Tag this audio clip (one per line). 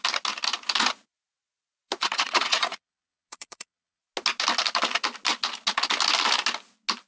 write
PC
keyboard
keystroke
typing